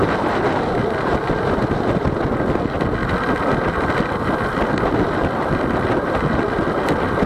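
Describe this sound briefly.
Steady rushing wind buffeting the microphone of a bicycle-mounted camera, with road and tyre rumble from riding on pavement at speed.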